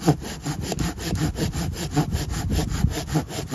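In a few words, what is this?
hand saw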